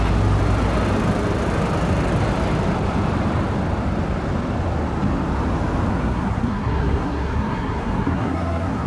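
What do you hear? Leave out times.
Busy street traffic with a MAN heavy truck driving past.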